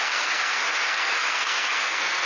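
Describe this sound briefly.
Concert audience applauding.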